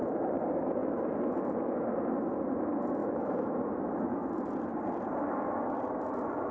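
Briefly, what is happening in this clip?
Lockheed Martin F-35B's F135 jet engine and shaft-driven lift fan in vertical-flight mode, hovering: a loud, steady jet roar.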